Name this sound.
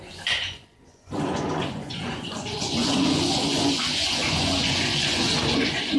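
water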